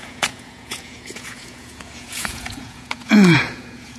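A few light clicks and taps of handling and movement, then, a little over three seconds in, a short grunt from a man's voice that falls in pitch.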